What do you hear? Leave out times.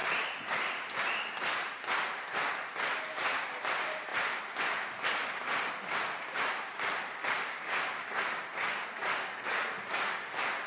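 Audience applauding.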